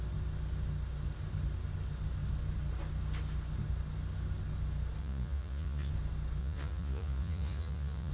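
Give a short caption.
A steady low hum runs under a few light knocks as a sling is fitted to a car hardtop.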